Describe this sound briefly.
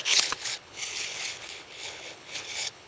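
Knife blade scoring into birch bark on a standing tree.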